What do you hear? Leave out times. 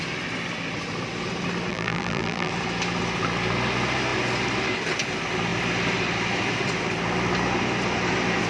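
JCB ecoXcellence backhoe loader's diesel engine working under load as it pushes rock and soil with its front bucket, the revs rising and falling.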